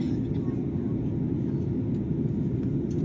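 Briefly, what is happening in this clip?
Steady airliner cabin noise during descent: an even low rumble of engines and airflow, with faint ticks now and then.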